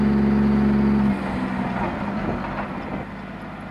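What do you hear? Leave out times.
John Deere 7230R tractor's six-cylinder diesel engine running at a steady pitch under load, heard from inside the cab.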